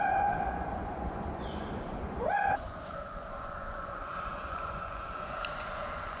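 Hunting hound baying close by: two loud bawls that slide up in pitch and then hold, one at the start and a shorter one about two seconds in.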